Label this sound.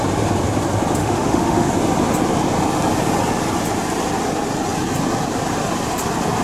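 diesel locomotive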